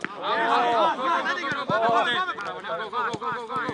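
Men's voices calling out over one another, with the sharp thud of a football being kicked about once a second.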